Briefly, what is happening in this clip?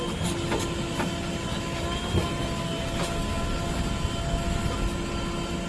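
JCB 3DX backhoe loader's diesel engine running steadily under hydraulic load as the backhoe arm digs, with a held whine over the drone.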